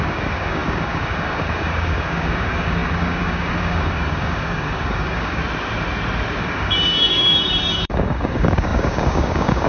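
Steady road and engine rumble heard from inside a car driving through a road tunnel. A brief high-pitched tone sounds just before a sudden cut, after which wind-buffeted traffic noise takes over.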